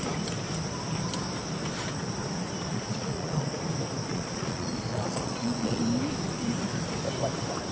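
Steady high-pitched drone of insects, with a few faint ticks and one short sharp click about five seconds in.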